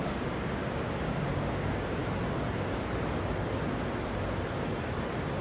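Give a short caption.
Steady rushing of running water from a waterfall on a model-railroad layout, pouring down into the layout's river.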